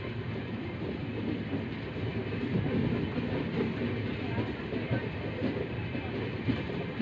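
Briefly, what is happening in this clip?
Indian Railways passenger train running at speed, heard from the coach's open doorway: a loud, steady rumble of wheels on the rails with a few sharp clicks.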